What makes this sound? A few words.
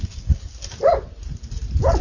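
animal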